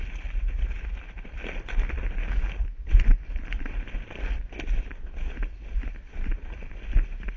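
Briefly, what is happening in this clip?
Plastic sled sliding over snow, a continuous scraping hiss with a few sharp knocks from bumps.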